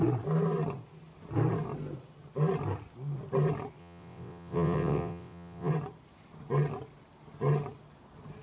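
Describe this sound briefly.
Lion roaring bout.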